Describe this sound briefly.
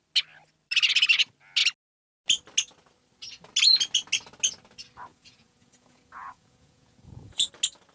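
Mouse squeaking.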